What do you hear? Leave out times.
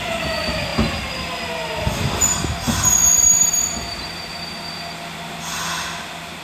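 Toshiba GTO-VVVF inverter of a Nagoya subway 6000 series car whining in several tones that fall together in pitch as the train brakes into a station, heard from inside the car.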